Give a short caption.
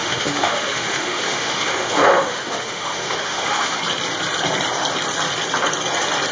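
Water running steadily into a bathtub while a puppy paws and splashes in the shallow water, with a few brief louder splashes or knocks.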